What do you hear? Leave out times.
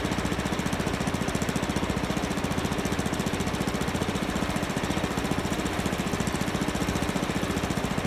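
An engine running steadily at an even, unchanging level.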